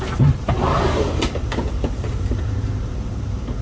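A single thump about half a second in, then a few faint ticks and rustles as a sheet of nail-art stickers is handled over a table, over a low steady hum.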